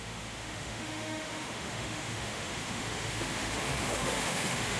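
A steady rushing noise that slowly grows louder, with a few faint splashes near the middle from a hooked carp thrashing at the pond surface.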